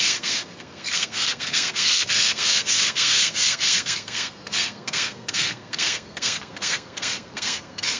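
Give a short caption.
Sandpaper on a hand sanding block rasping back and forth over a wood-veneered cabinet door in quick, even strokes, taking off the old finish.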